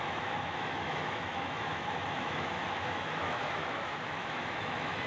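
LRT Jabodebek electric train running away along the elevated track: a loud, steady running noise with a held mid-pitched tone.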